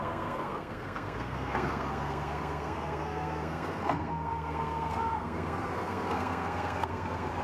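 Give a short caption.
Kubota MU4501 4WD tractor's four-cylinder diesel engine running hard under heavy load as it strains to pull a loaded trolley bogged in deep mud.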